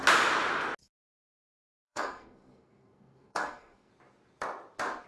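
Hand clapping that cuts off after about a second, then, following a second of silence, a slow clap: four single hand claps spaced a second or so apart, each ringing out with an echo.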